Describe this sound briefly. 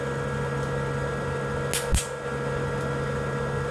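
Plastic side cutters snipping the teeth off a small plastic pinion gear on a Mini 4WD motor shaft: two pairs of sharp clicks.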